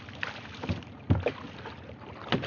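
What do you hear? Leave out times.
A steady low hum.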